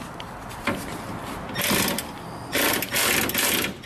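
Hand ratchet wrench clicking in four short runs as it is swung back and forth, tightening a bolt on a pickup's air shock mount, with a single sharp knock about a second in.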